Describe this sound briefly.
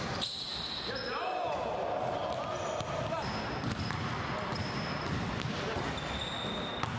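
A basketball bouncing on a hardwood gym floor several times, with indistinct voices throughout.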